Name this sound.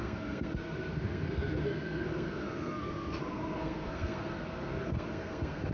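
siren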